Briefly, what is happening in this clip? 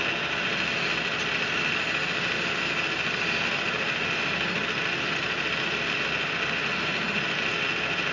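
Metal lathe running, a WNMG carbide insert taking a turning cut on a steel shaft.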